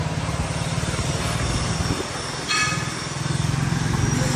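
Small motorcycle engine running at low road speed, a fast steady pulsing that eases off briefly about two seconds in. A short high beep sounds near the middle.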